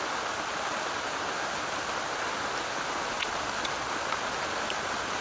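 Steady rain hiss, with a few short sharp ticks in the second half.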